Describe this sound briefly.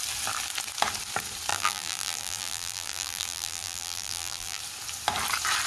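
Chopped ginger, garlic and green chili sizzling in hot sesame oil in a nonstick frying pan, a metal spoon stirring and scraping against the pan in sharp clicks.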